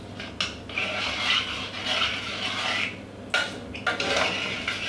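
A spoon stirring coconut milk and rice in a stainless steel saucepan: scraping around the pot, with a few sharp clinks against its side.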